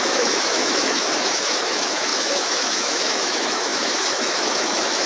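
Rain falling in a strong wind: a steady, even rushing hiss.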